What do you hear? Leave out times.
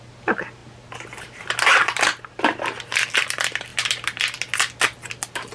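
Crinkling of mystery-pin blind-box packaging being opened by hand.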